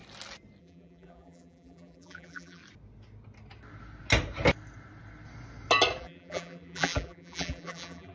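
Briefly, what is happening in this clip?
Food and cookware being handled: sliced onions rustling into a cast-iron pot.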